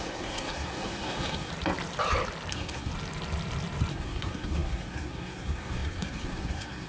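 Curry of shrimp, potato and saime beans sizzling in a hot pan while a metal ladle stirs it, with a few sharp knocks of the ladle against the pan about one and a half, two and four seconds in.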